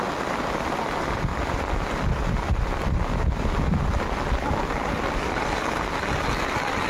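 Heavy monsoon rain falling steadily, a dense even hiss of rain on ground and grass. About one to four seconds in, a low rumble swells under it.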